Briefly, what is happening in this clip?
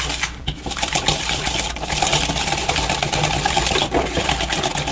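Wire whisk in a plastic bowl.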